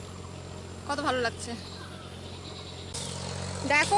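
A steady low mechanical hum, like an engine running. A steady hiss joins it about three seconds in.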